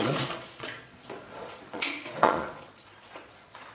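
Clear plastic takeout containers and lids being handled and pulled open, with sharp crinkling clatters at the start and again about two seconds in, then quieter handling.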